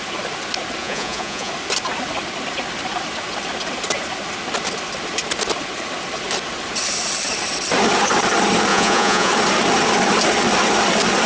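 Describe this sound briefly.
Glazed chicken pieces sizzling and popping in an oiled frying pan on a gas burner.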